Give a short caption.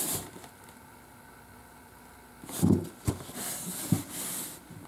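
Cardboard shipping box being handled and turned over on a table: scraping and rustling of the cardboard.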